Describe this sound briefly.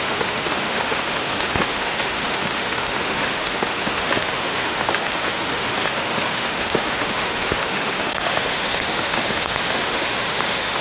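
Steady rain falling on rainforest leaves and on the surface of a shallow pool, a continuous hiss dotted with many single drop ticks.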